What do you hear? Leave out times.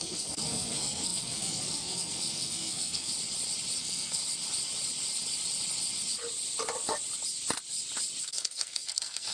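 A steady chorus of cicadas, with handling noises over it.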